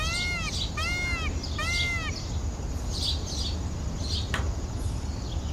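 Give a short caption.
Birds chirping: many short, high chirps repeated through the whole stretch.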